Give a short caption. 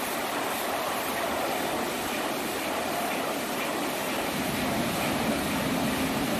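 Rollover car wash gantry at work: rotating brushes and water spray scrubbing a car, a steady rushing wash noise.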